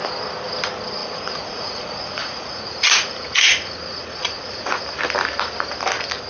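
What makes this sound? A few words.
rifle shot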